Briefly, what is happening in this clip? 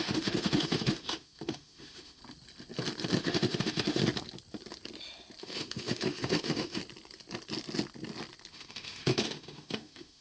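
Clear plastic bag crinkling and rustling as it is pulled off a toy candy-grabber's claw and its twist tie is undone, with scattered small plastic clicks.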